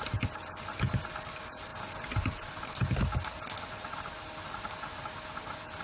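Computer keyboard keys tapped a few times at irregular intervals as short clicks and soft thumps, bunched together about three seconds in, over a faint steady hum.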